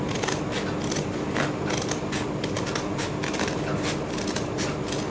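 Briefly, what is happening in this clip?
Large tailor's scissors cutting through a doubled strip of stiff buckram.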